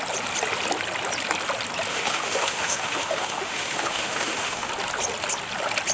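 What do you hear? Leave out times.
Steady sound of flowing, trickling water, like a small stream.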